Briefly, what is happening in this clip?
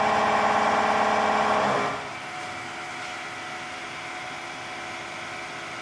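Steady machine hum from the laboratory densification press's machinery, made of several steady tones together.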